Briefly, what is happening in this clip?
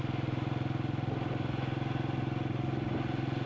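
Motorcycle engine running at a steady pace while riding.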